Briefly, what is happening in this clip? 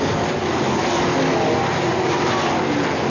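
Several winged sprint cars' V8 engines racing on a dirt oval, revving up and down as they come through the turns and pass close by, their pitches rising and falling over one another.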